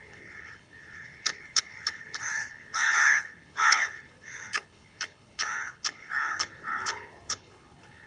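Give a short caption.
Black francolin calling.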